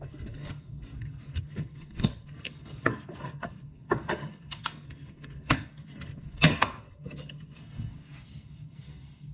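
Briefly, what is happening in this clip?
Wooden battens and small hardware handled against a wooden frame: scattered knocks and clicks of wood on wood.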